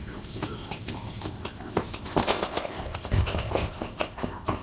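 A toy poodle's claws clicking rapidly and irregularly on a laminate floor as it scrambles about.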